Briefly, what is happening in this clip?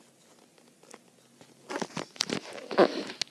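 Close handling noise.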